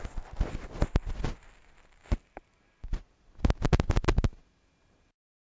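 Crackling and sharp clicks recorded through a bone conduction headset used as a pickup. A dense crackle lasts about two and a half seconds, then a few scattered clicks, then a quick cluster of loud clicks around three and a half seconds in. The recorder takes these for 'microwave hearing' carrying a voice.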